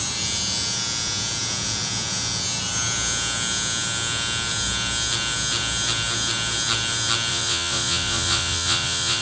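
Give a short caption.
Quantum One permanent makeup machine with a single-needle cartridge buzzing faintly and steadily as its needle shades pigment into latex practice skin.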